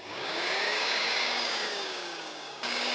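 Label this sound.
blower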